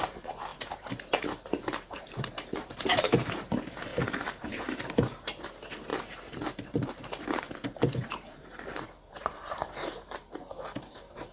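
Chewing and mouth sounds of people eating a meal with their hands: irregular wet smacks, bites and small crunches, several to a second.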